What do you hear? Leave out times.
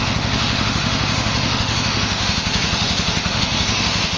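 Homemade belt-driven table circular saw ripping dry waru (sea hibiscus) planks, the blade's cutting hiss over the steady running of the engine that drives it. The sound is continuous and even, with no stops.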